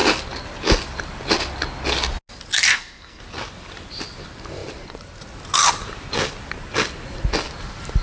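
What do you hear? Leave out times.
Potato chips being crunched while eaten: a run of crisp, irregular crunches, a few of them much louder than the rest.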